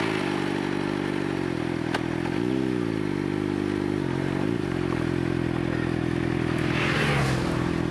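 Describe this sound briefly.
Suzuki GSR 600 motorcycle's inline-four engine, restricted to 25 kW, idling steadily.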